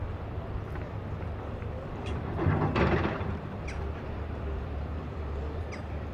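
River tour boat's engine running with a steady low hum, with a brief louder burst of noise about three seconds in and a few faint sharp ticks.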